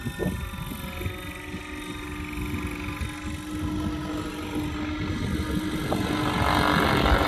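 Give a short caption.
UH-1 Huey helicopter flying past, its rotor and engine running with a steady hum underneath.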